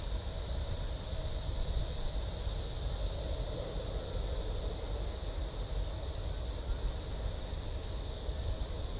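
Wind buffeting the microphone: a steady, uneven low rumble, with a constant high hiss above it.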